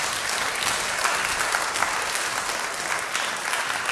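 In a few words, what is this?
audience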